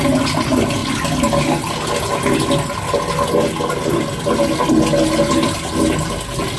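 Water from a garden hose running and splashing into a plastic basin of artificial flowers being rinsed.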